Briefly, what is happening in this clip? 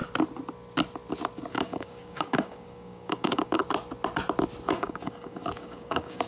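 Irregular clicks and knocks of a plastic baby activity toy being handled and tapped, with a faint steady tone underneath.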